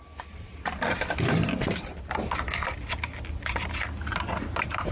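Irregular plastic clicks, taps and knocks as a toy RC car with clear plastic wheels and its parts are handled and fitted together on a wooden table.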